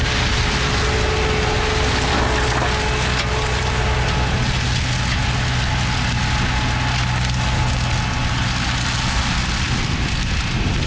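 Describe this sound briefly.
Green Climber LV600 remote-controlled tracked mower, its Kohler engine running steadily under load while the flail mulching head shreds brush and small wood in a continuous, loud, noisy din.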